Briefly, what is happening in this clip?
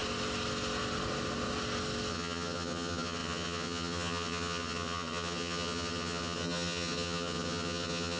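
Electric pressure washer running steadily, its motor humming under the hiss of the water jet spraying a boat deck.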